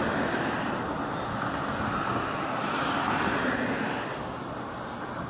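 Steady rushing noise of passing road vehicles that swells and then fades about four and a half seconds in.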